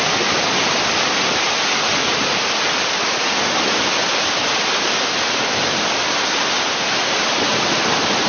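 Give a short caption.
Small waterfall on a moorland brook: water pouring over a stone lip into a churning pool, a steady unbroken rush of white water.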